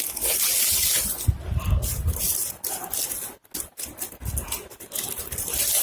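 Metallic foil wrapping crinkling and crackling as it is pulled open by hand, in repeated bursts with short pauses.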